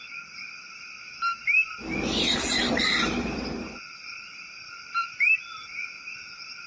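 Steady night chorus of frogs and insects, with two short two-note calls, a low note then a rising one, typical of the common coquí frog. Near the middle comes a couple of seconds of louder rustling.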